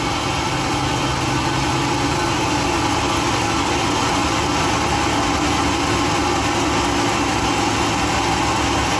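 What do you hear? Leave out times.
Large band sawmill running steadily, its blade sawing through a teak log over the drone of the mill's motor.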